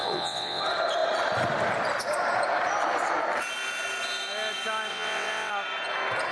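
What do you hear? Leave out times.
A basketball being dribbled on a hardwood gym floor during a game, with voices around the court and the whole sound echoing in the large hall.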